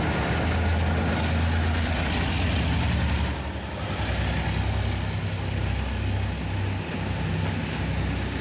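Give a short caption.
Diesel locomotives and a train passing close by.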